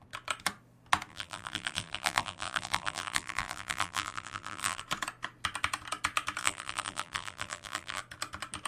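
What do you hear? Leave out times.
Typing on a Logitech K835 TKL aluminium-top mechanical keyboard with TTC Red linear switches: a dense, continuous clatter of keystrokes.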